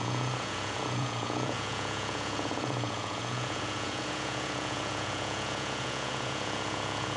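Sewing machine running steadily at high speed, stitching machine embroidery as the fabric is guided under the needle to fill in a leaf motif.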